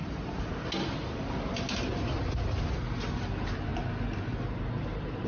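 A Nippon Elevator Manufacturing Elemic rope-traction passenger elevator arriving at the floor with no chime: a steady low machine hum, a few sharp clicks of relays and door gear, and a low thump a little under two and a half seconds in as the car settles and its doors open.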